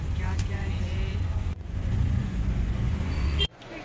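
Steady low rumble of a moving car heard from inside the cabin, cutting off suddenly near the end.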